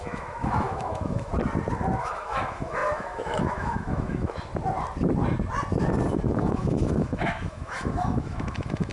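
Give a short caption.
Dogs barking on and off, with close rustling and knocking from handling.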